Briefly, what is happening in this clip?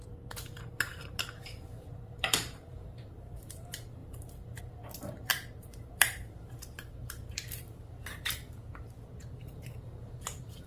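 Clear slime being worked by hand, with irregular sharp clicks and pops.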